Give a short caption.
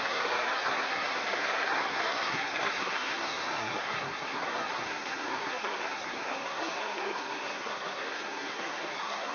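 A steady rushing noise like running water, even throughout.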